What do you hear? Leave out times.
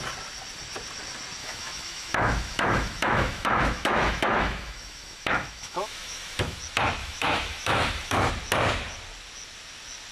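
Hammer striking wood, in irregular runs of several quick blows with pauses between. A steady high-pitched buzz runs underneath.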